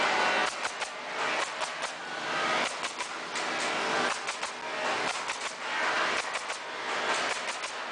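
Pneumatic nail gun firing nails into wooden pallet boards: sharp shots in quick runs of several, with short pauses between runs, over a steady hiss.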